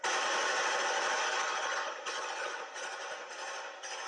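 A dense, rapid string of New Year's bangs, starting suddenly about a quarter second in, loudest for the first two seconds and then easing off.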